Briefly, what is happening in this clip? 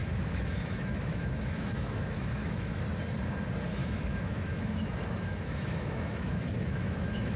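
Covered hopper freight cars rolling past on the rails: a steady low rumble of wheels on track, with a few light clicks and a faint steady high tone over it.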